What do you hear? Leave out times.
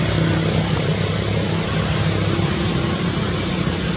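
Motor vehicle engine running steadily, a low idling hum under a constant hiss, with a few faint clicks.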